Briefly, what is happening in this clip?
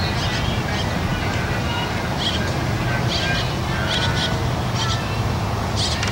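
Birds calling and chirping in short, irregular calls over a steady low background rumble.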